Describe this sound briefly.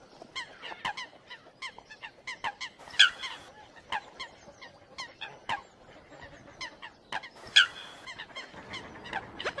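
American coots giving fighting calls: scattered sharp honking calls, a few of them loud.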